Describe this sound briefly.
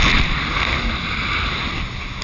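Jet ski running fast through choppy sea, heard from a camera mounted on the hull: a steady rush of water, spray and motor. A handful of sharp slaps cut through it as the hull hits waves and spray bursts over it.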